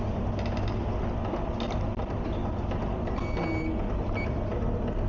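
Soda fountain dispenser running as a cup is filled with Fanta, a steady machine hum and pour. A short high tone sounds twice a little past the middle.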